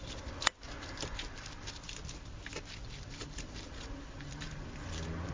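Metal fork mashing boiled potatoes in a ceramic bowl: faint, quiet squashing with many small clicks and scrapes of the tines against the bowl, and one sharper click about half a second in.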